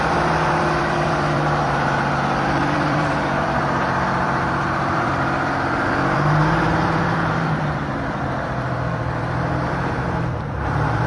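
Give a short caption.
Large diesel engine of a Euclid R-35 off-highway water truck running at idle.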